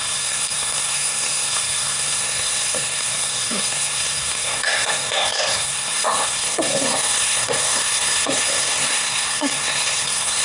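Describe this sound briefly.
Fried tofu cubes and red bell pepper sizzling steadily in oil in a nonstick pan. A wooden spatula scrapes and knocks against the pan as the mix is stirred.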